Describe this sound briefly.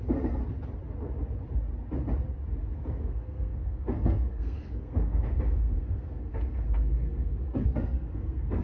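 Meitetsu 6800 series electric commuter train running, heard from inside the front car: a low rumble with irregular clacks as the wheels cross rail joints and the station points.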